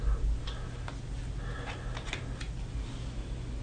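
Baseball trading cards being shuffled through in the hand: faint scattered clicks and soft rubs of card stock as cards are slid off the top of the stack, over a steady low hum.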